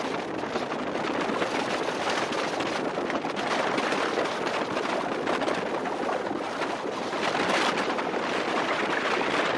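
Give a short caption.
Steady wind rush on the microphone of a camera held at the window of a moving car, mixed with the car's road noise.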